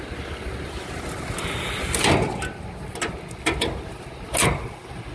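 Two loud, sharp knocks about two and four and a half seconds in, with a few lighter clicks between them, over a steady low background noise.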